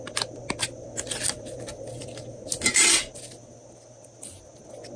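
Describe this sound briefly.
Hands handling soft molded slime pieces and setting them onto white slime in glass trays.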